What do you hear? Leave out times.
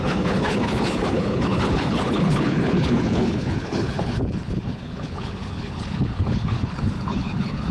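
Container freight wagons rolling past close by: a steady heavy rumble with the wheels clattering over the rail joints.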